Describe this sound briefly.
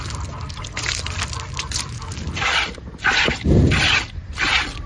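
A cow being milked by hand, with milk squirting into a pail in short hissing strokes.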